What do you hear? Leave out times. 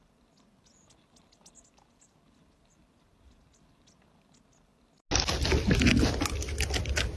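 Near quiet with faint ticks.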